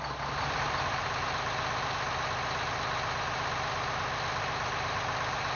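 A vehicle engine running steadily at an even pitch.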